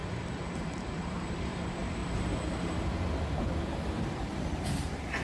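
New Flyer XE40 battery-electric bus moving slowly past at close range: a low rumble with a steady electric drive hum, and two short hisses near the end.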